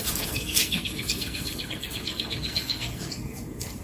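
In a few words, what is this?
birds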